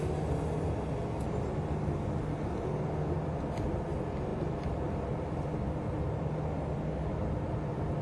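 Steady engine and road noise of a moving car, heard from inside the cabin, with a constant low drone.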